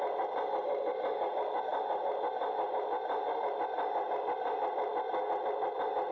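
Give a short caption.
LGB garden-scale model Mallet locomotive's electric motor and gear drive running, a steady whirr with a fast fine flutter, heard from a camera riding in the cab.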